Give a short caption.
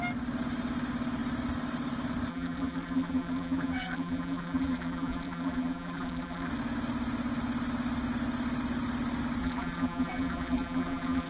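Tractor-drawn aerial ladder fire truck's diesel engine running steadily as the truck creeps forward at low speed.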